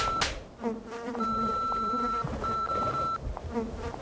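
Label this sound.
whine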